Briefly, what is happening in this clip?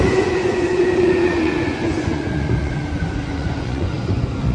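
Electric Seibu commuter train pulling into the station and slowing to a stop, with rail and wheel noise. Its motors whine in several tones that fall steadily in pitch as it brakes, and the sound fades gradually.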